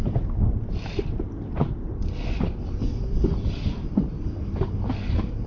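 Wind buffeting the microphone and choppy water lapping against the side of a small aluminium boat, with a short splash about every one and a half seconds and light knocks against the hull.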